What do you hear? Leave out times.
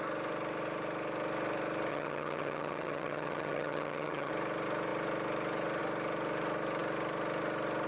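Boat engine running steadily with an even, unbroken drone while the boat is under way.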